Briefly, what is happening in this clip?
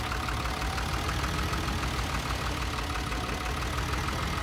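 Tractor engine idling steadily, a continuous even running with a fine rapid rhythm.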